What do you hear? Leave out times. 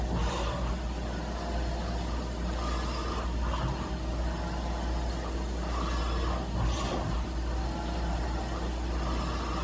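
CNC milling machine tapping threaded holes in steel flat bar under flood coolant.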